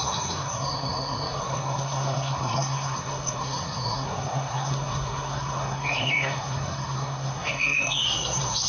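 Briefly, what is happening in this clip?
Wild songbirds singing in the morning.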